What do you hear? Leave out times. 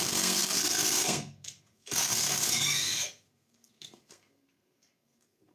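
Catpower 4226 cordless impact wrench, set to high torque, driving a 6x50 mm Phillips wood screw into a wooden log. It runs in trigger bursts: a couple of short blips.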